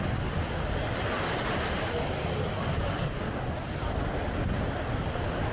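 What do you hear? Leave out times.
Small waves washing onto a sandy shore, with wind buffeting the microphone as a low rumble.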